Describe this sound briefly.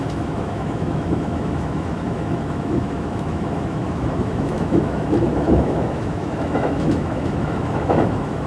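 Cabin running noise of a Kintetsu 22000 series limited express train: a steady low rumble of wheels on rail.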